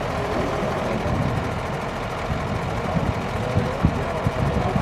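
Diesel engine of a fire-brigade crane truck running steadily at idle.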